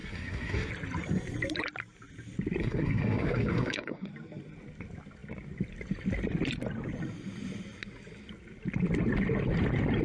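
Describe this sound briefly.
Scuba diver breathing through a regulator underwater.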